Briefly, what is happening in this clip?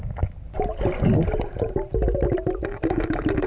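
Muffled sound recorded with the camera under the river's surface: a heavy low rumble of moving water and gurgling, with low wavering tones and small clicks.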